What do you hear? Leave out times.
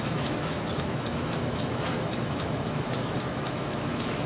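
Turbo convection oven running, its fan and heater giving a steady hum and whir, with fast, evenly spaced ticking over it.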